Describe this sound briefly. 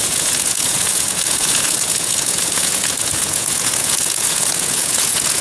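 Low ground fire of a back-burn crackling through dry grass and forest litter: a dense, steady stream of small snaps and pops.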